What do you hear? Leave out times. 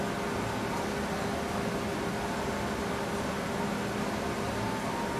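Steady mechanical hum of kitchen machinery, an even whir with a low, constant tone.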